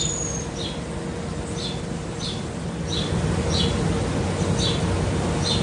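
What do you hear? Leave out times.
Insects chirping.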